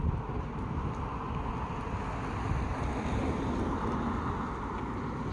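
Wind buffeting the microphone over the steady rush of cars driving by on the road, with one car passing close in the second half.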